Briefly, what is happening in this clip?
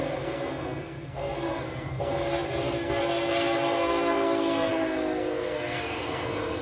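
Diesel freight locomotives' multi-note air horn blowing long blasts with two short breaks as they approach, over the rumble of the engines.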